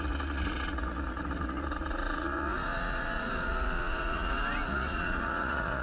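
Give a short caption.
Sport quad ATV engine being ridden hard, its pitch repeatedly climbing and dropping with the throttle.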